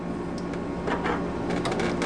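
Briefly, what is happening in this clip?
Irregular metal scraping and rasping strokes in a window air conditioner's base pan as a drilled drain hole is worked and cleared by hand, over a steady hum.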